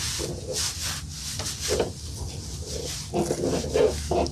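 Soft, irregular rubbing of a gloved hand and applicator over a glossy black ABS plastic grille trim piece as ceramic coating is worked into it.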